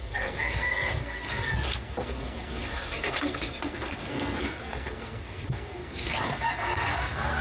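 A rooster crowing, about half a second in and again around six and a half seconds in, with a few sharp knocks in between.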